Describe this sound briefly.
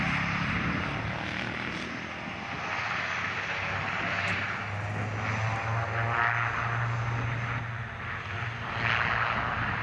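CASA C-295M transport's twin turboprop engines and propellers running as the aircraft rolls along the runway: a loud, steady propeller hum over engine rush.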